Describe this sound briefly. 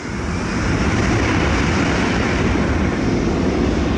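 Delta regional jet's turbofan engines whining steadily.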